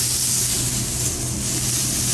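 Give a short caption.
Sliced abalone sizzling on a hot teppanyaki steel griddle.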